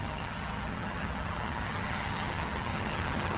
Vilnius, Lithuania, Rasos cemetery
Vilnius city soundscape from the grave of greatest lithuanian composer M. K Ciurlionis
Vilniaus apskritis, Lietuva